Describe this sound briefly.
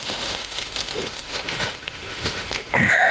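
Small metal scrapes and clicks from a hook tool prying and picking at the old shaft seal of a hydraulic motor. The seal is rusted fast in its seat.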